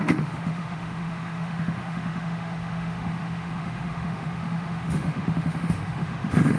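Steady motor hum of a ride-on miniature train running, with one click shortly after the start. Near the end the rumble grows louder and a steady high tone sounds over it.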